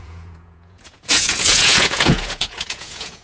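Protective plastic film being peeled off a laser-cut acrylic panel: a loud tearing rip about a second in, lasting about a second, then a few scattered crackles of the loose film.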